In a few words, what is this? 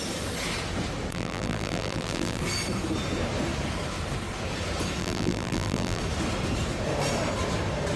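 freight train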